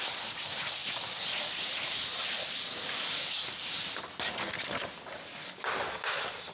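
A duster wiping a chalkboard, a continuous swishing rub for about four seconds. Then a few sharp taps and short scrapes of chalk on the board as writing begins.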